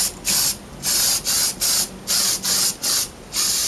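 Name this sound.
aerosol can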